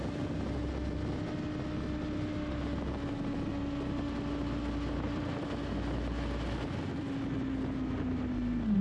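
2007 Suzuki GSX-R 1000's inline-four engine running at steady high revs on track, heard from a camera on the bike over wind rush. The engine note sags slowly, dips sharply for a moment near the end and comes back a little lower.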